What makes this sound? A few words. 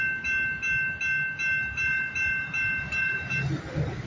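crossing bell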